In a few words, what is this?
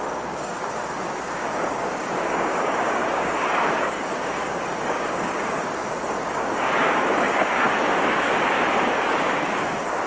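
ocean waves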